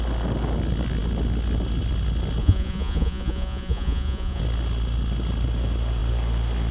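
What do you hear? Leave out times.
Electric radio-controlled helicopter in flight, its rotor head speed held by the governor at about 73%.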